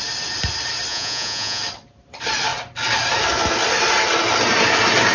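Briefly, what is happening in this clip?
Small electric motors of a brick-built RC forklift (Happy Build YC-22012) whirring as the model is driven and its fork mast is tilted and raised.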